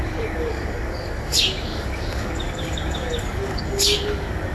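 Birds chirping, with two sharp high chirps about a second and a half and four seconds in and softer short calls between, over a steady low background rumble.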